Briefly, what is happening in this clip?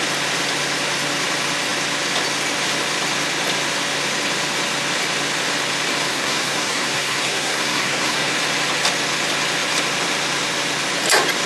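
Semi-truck diesel engine idling steadily, with a few scattered light metallic clicks and knocks.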